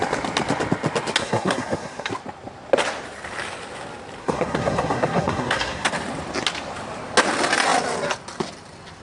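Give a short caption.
Skateboard wheels rolling over rough street pavement, with several sharp clacks of boards popping and landing.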